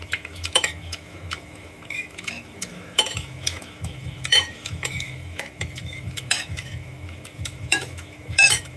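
Metal spoons clinking and scraping against ceramic bowls and plates while people eat: scattered sharp clinks, the loudest about four and a half seconds in, with a quick pair near the end.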